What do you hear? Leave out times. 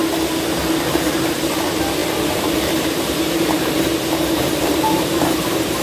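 Electric hand mixers running steadily, their beaters whirring through cake batter in metal bowls, with a steady motor hum.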